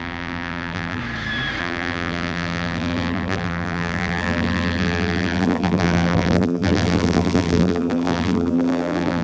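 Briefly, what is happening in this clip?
Rally car engines driven hard on a loose gravel stage, several cars in turn. The engine notes climb and fall with gear changes and throttle.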